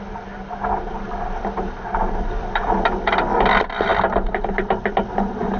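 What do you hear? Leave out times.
A 49er skiff under sail, with water rushing and slapping against the hull.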